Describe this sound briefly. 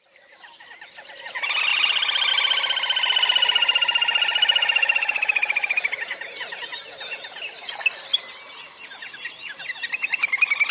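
Little grebe trilling.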